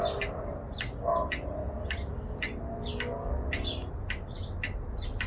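Antique carved quail cuckoo clock ticking steadily, about two ticks a second, with small birds chirping in the background.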